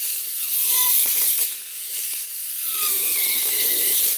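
A power grinder with a thin inox cutting disc cutting through plastic heel-pad sheet. It gives a high whine whose pitch sags as the disc bites in, about a second in and again around three seconds in.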